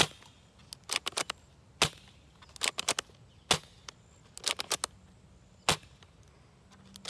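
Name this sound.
clicks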